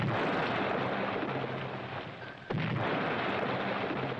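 Two depth charges exploding, one at the start and one a little under three seconds in. Each is a sudden blast that trails off into a long rumble.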